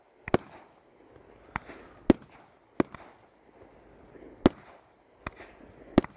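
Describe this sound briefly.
Ghengis Category 4 firework cake firing.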